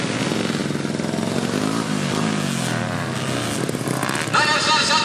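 Two-stroke underbone racing motorcycles running on a dirt track, their engines revving up and down repeatedly as the riders work the throttle through the course.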